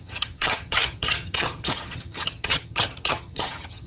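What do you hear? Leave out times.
Tarot deck being shuffled by hand.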